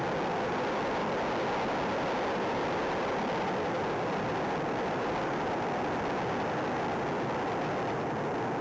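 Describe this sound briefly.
Wind rush and the hum of a Parkzone Mosquito RC model's twin electric motors and propellers, picked up by a camera inside the model's cockpit in flight: loud and steady.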